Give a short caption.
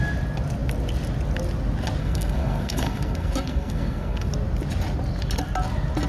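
Steady low background rumble with a few scattered sharp clicks and taps.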